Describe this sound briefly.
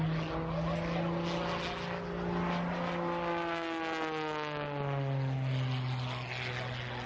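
Oracle aerobatic biplane's propeller engine droning overhead.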